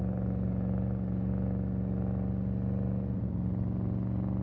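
Porsche Cayenne Turbo S twin-turbo V8 running at a steady, unchanging pitch under heavy load as the SUV tows an Airbus A380 airliner.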